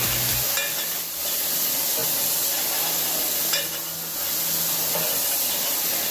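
Bottling-line machinery running: a steady hiss-like mechanical noise with a couple of faint clicks as filled whiskey bottles pass along the conveyor through the capper.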